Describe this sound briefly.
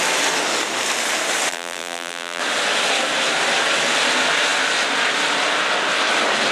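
A pack of dirt-track modified race cars racing at speed, their V8 engines running together in a loud, dense drone. The engine pitch rises and falls as the cars pass and go through the turns.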